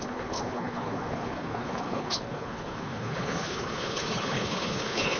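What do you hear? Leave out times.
Steady outdoor traffic and vehicle noise.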